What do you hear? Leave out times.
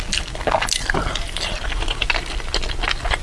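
Close-miked eating of a glutinous rice dumpling (zongzi) with a browned crust: steady crunching, wet mouth clicks and chewing, with three louder bites spread through it.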